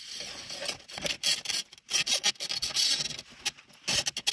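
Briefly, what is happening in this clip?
Choke cable rubbing and scraping as it is pushed through a small hole in the dash panel.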